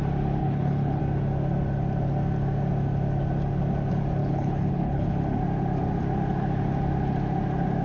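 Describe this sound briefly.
Off-road vehicle's engine running steadily at low trail speed, with a rumble underneath from the rough dirt track.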